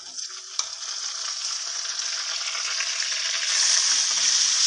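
Wet masala (spice paste) poured into hot oil and fried onions in a wok, sizzling; the sizzle builds and becomes loud and steady about three and a half seconds in.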